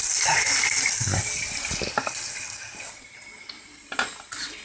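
Frying sizzle from a hot frying pan dying away over the first second or two, then a few light clicks and knocks of kitchenware being handled in near quiet.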